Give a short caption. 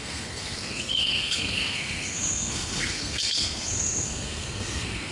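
Wild birds calling and singing over a steady background hiss.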